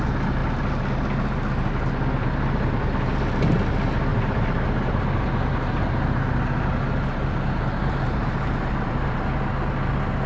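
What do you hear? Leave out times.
MAN TGX 26.440 tractor unit's six-cylinder diesel engine idling steadily, growing a little louder as it goes.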